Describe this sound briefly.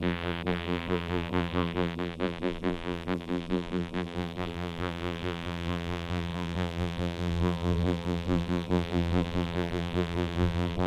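Steam locomotive working a passenger train, its exhaust beating in a steady rhythm with a hiss of steam.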